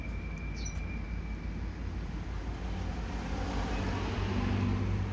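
Road traffic noise: the steady rumble of passing motor vehicles, with an engine hum growing a little louder in the second half.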